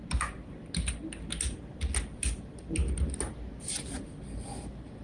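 Typing on a computer keyboard: a dozen or so separate key clicks at an uneven pace, stopping shortly before the end.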